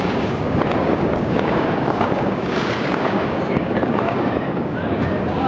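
Dense, steady crackle of many fireworks and firecrackers going off, rapid small pops merging into one continuous din with no single bang standing out.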